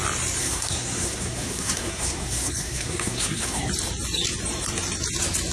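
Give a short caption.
Plastic fork stirring a thick, gritty mix in a plastic tub: faint, irregular scrapes and clicks as it works through the mixture.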